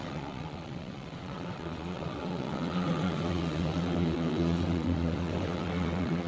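Passing street traffic: the engines of a bus and then a truck make a low, steady drone that grows louder around the middle.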